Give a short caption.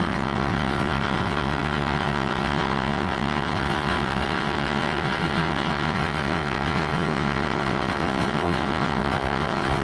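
Steady engine and road noise of a vehicle driving on a rough gravel road, heard from inside the cabin.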